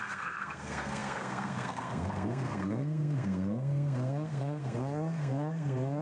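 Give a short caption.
Lada 2107 rally cars' four-cylinder engines revving hard, the pitch swinging rapidly up and down as the throttle is worked through the corners, with tyres skidding.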